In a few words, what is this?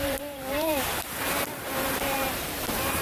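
toddler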